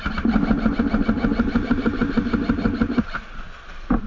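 Airsoft electric gun (AEG) firing a long full-auto burst: rapid, evenly spaced shots over the steady whine of its motor and gearbox, stopping about three seconds in. A single knock follows near the end.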